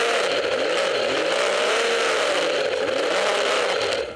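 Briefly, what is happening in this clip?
Snowmobile engine being ridden, its pitch rising and falling again and again with the throttle under a loud rushing noise.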